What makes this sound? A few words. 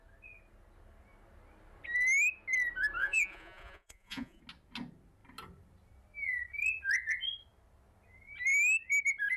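shama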